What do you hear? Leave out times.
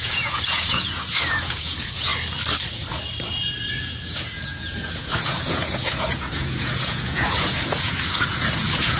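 A Doberman and a desi (Indian pariah) dog fighting in grass, with short sharp dog sounds scattered irregularly through.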